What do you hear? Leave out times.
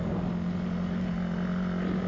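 Suzuki Raider 150 Fi's single-cylinder four-stroke engine running under way.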